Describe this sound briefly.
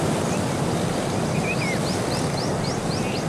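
Outdoor ambience.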